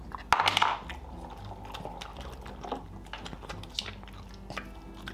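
Close-miked wet chewing and mouth clicks from eating syrniki with condensed milk, with one louder burst about half a second in.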